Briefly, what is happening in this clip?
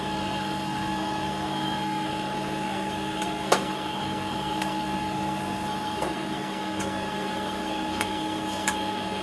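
Steady hum of space station cabin ventilation and equipment, with several constant tones.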